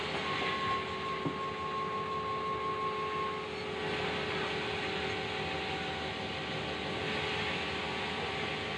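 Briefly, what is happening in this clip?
Sawmill band saw running steadily while timber is fed through it, a constant machine noise.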